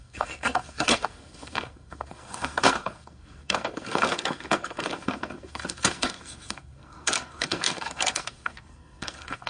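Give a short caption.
Handling noise from plastic doll toys being moved about: irregular clicks, taps and knocks with some rustling.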